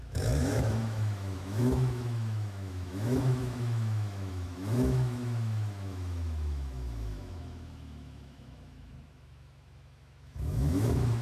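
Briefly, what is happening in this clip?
Volkswagen Golf MK7.5 GTI's turbocharged 2.0-litre four-cylinder, stationary and free-revving through an ARMYTRIX valved aftermarket exhaust. It idles.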